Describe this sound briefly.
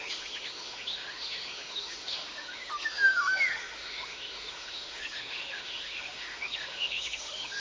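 Small songbird singing: fast high chirping trills throughout.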